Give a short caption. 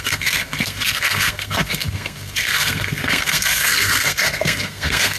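Trading-card triple-pack packaging being torn open by hand: scattered tearing, crinkling and scraping.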